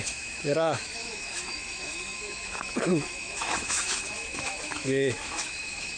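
Mostly speech: a man calling out "oke" four times in short shouts, with a faint steady high tone in the background.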